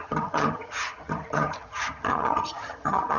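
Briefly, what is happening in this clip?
Tailoring scissors cutting through folded brown pattern paper.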